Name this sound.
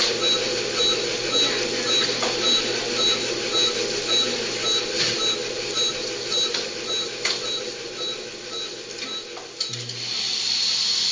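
patient monitor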